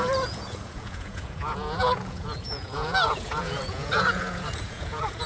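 Canada geese honking, several calls coming about every second, some overlapping.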